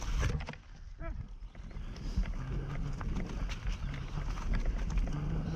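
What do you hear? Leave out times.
Mountain bike ridden fast down a dirt trail: wind rushing over the camera microphone with a constant rumble of tyres on dirt and frequent clicks and knocks from the bike rattling over bumps and rocks.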